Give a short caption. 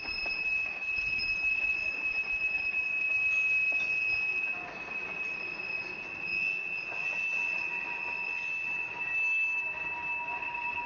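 Wheels of a long mixed freight train's tank cars and gondolas squealing as they roll through a tight curve, several high steady squeals at once, one holding on through most of the passage, over the rumble of the cars.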